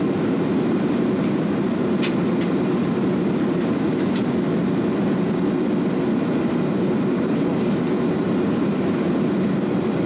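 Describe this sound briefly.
Airbus A340-600 cabin noise: the steady low rumble of airflow and its four Rolls-Royce Trent 500 engines, even in level throughout.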